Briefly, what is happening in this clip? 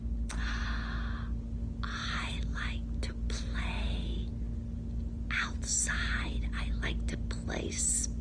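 A woman whispering, breathy speech without voice, in several short phrases over a steady low hum.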